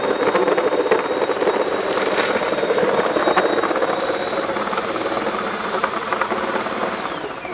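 Bissell PowerForce Compact upright vacuum running on carpet with its newly replaced belt, sucking up crunchy crumbs and debris with scattered crackles over its steady motor noise. Near the end its high whine falls in pitch as the motor winds down.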